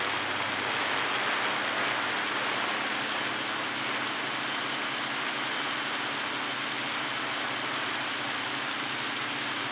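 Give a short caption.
Hexacopter's electric motors and propellers running steadily in flight, heard from a camera mounted on the frame: an even rushing hum with faint steady tones underneath.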